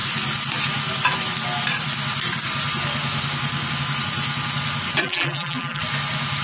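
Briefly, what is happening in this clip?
Ground meat sizzling in hot oil in a metal frying pan, with a spatula stirring it and clicking against the pan a few times. A steady low hum runs underneath.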